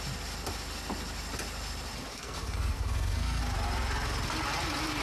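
Vauxhall Corsa's 1.2 four-cylinder petrol engine idling, then revved as the car pulls away, its low running note rising about two and a half seconds in and holding.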